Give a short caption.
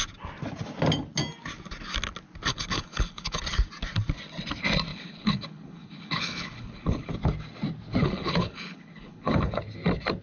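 Steel jack handle extension rods of a Ford F-150 jack kit being handled, slid together and set down on a plastic bed liner: irregular metal clicks, clinks and scrapes, with a few louder knocks, as the spring clips of the rods are pushed in and lock.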